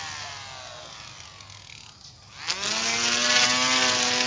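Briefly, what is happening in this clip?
Portable electric grass cutter running while cutting grass, its motor whine dipping and recovering in pitch.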